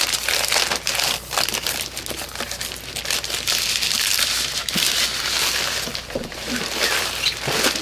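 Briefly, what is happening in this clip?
Plastic packaging bag crinkling and rustling irregularly as it is pulled off and handled during unwrapping.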